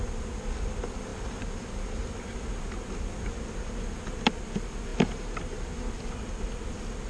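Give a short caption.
Honey bee colony buzzing steadily in an open hive, a roar that the beekeeper takes for a sign the colony is queenless. Occasional sharp clicks and knocks as the wooden frames are handled.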